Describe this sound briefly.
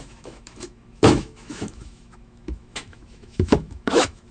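Sealed Panini Dominion basketball card boxes being handled and opened: wrapping crinkling and tearing, cardboard scraping, and many sharp knocks as boxes are moved and set down on the table.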